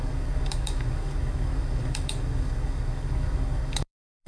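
Computer mouse clicks: two quick double clicks, about a second in and about two seconds in, then a single click just before the sound cuts out abruptly as the screen recording is stopped. A low steady hum sits underneath.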